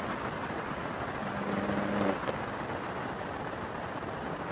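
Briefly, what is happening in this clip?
BMW E70 X5M's twin-turbo V8 through a Megan Racing Supremo exhaust, accelerating hard from a standstill.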